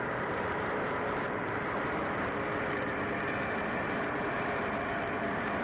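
Power tool spinning a diamond core bit, cutting a hole through a tile that is kept wet with water: a loud, steady grinding run.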